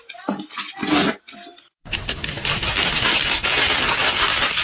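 A stiff paper fruit bag crinkling and rustling as hands open and fold it, a dense crackle that starts abruptly about two seconds in, after a few brief voice sounds.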